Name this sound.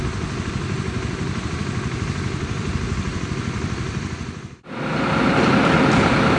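fire engine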